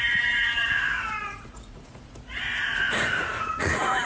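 A domestic cat meowing with two long, drawn-out calls, the first falling in pitch, while shut behind a closed door. Near the end a single sharp knock sounds.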